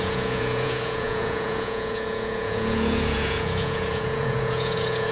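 An engine running steadily with a constant hum, with a few light metallic clicks and scrapes of a screwdriver working on a small motorcycle carburetor.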